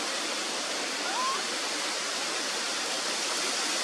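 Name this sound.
monkey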